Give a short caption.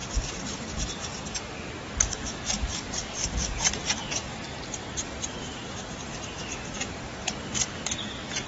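Dry scraping in repeated strokes as the charred skin of a fire-roasted goat trotter is scraped clean with a stick.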